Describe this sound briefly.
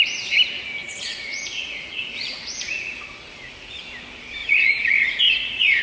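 Small birds chirping and twittering, with several louder runs of quick repeated high notes.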